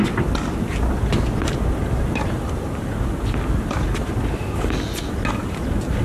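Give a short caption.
Tennis ball being hit back and forth in a rally on a hard court.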